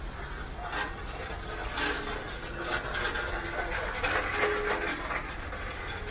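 City street ambience heard on foot: a steady low rumble with scattered clicks and knocks, busier in the middle.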